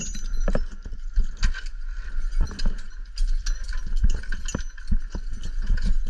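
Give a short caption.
Wind buffeting the microphone with an uneven rumble, over irregular metal clinks and jingles from climbing spurs, harness rings and carabiners being strapped on and carried.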